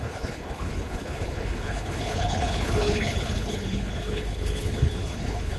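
Low, steady rumble of a car and the street traffic around it, heard through an open car window. A single short knock comes about four and a half seconds in.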